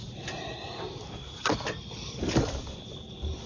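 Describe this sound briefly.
Several knocks and bumps on a four-wheeler's rear rack as a dead doe is shifted into place on it.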